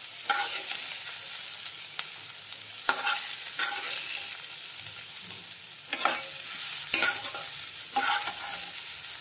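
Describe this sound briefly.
Sliced onions sizzling in hot oil in a nonstick kadai while a steel spoon scrapes and knocks against the pan, scooping them out.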